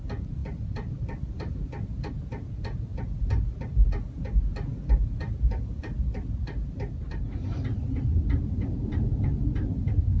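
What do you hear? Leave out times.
Wooden mantel clock ticking faintly in a steady, even rhythm over a low room rumble.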